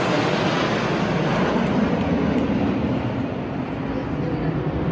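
Formation of jet aircraft flying over: a steady jet rumble, easing slightly a little before the end.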